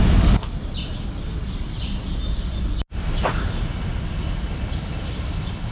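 Outdoor city ambience: a steady low rumble with faint bird chirps. The sound cuts out for an instant about three seconds in.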